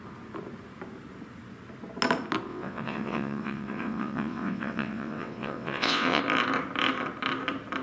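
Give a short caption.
A glass marble rolling and clattering through a wooden Cuboro marble run, several runs in turn: each begins with a sharp clack and goes on as a rattling roll through the grooves and tunnels.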